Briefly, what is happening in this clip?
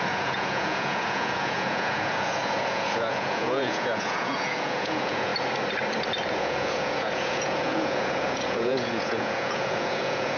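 Steady factory machinery noise, an even hum with several steady tones.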